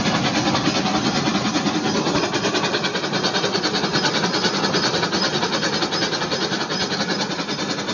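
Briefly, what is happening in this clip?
Rail King toy train running along its plastic track: a steady, rapid clatter with a hiss, gradually fading over the stretch.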